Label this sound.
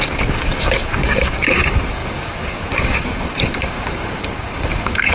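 underwater handling noise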